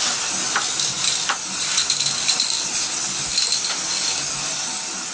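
Aerosol can of solvent-based satin spray varnish spraying in one long, steady hiss that cuts off shortly before the end, with a few faint clicks over it.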